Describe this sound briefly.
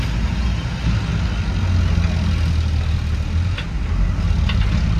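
JCB backhoe loader's diesel engine running steadily at a low, even pitch as the machine manoeuvres.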